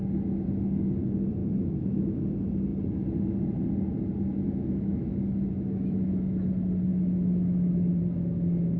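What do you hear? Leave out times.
Steady hum of a Boeing 737-800's CFM56 jet engines heard from inside the passenger cabin.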